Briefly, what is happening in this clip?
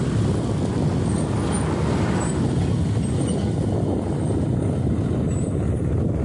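Road and traffic noise heard from a moving motorbike: engine and tyre noise.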